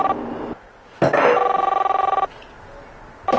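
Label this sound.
phone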